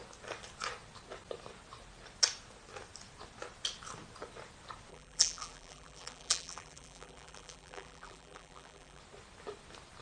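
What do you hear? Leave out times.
A person chewing and biting food close to the microphone: irregular wet mouth clicks and crunches, some much louder than the rest.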